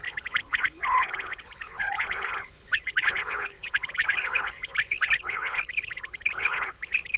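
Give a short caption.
Common quail calls repeating densely without a break, a recording of the kind played as a hunting lure to draw quail in.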